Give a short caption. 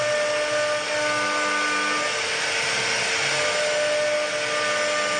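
CNC router spindle running and cutting a wooden door panel: a steady whine over rushing noise.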